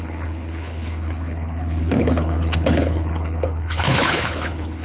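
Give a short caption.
A zander splashing at the water's surface several times as it is held alongside the boat and released, over a steady low motor hum from the boat.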